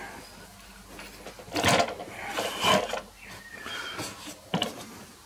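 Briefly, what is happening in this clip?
Scrapes and clunks as a rubber drive belt is worked by hand onto the motor and saw pulleys of a bandsaw.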